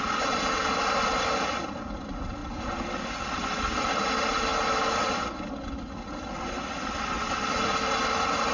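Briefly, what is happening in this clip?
Eureka PowerSpeed vacuum cleaner motor running over a hiss of rushing air.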